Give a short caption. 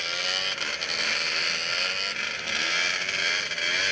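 Snowmobile engine running hard at race speed, its pitch wavering up and down with the throttle over a steady, loud hiss.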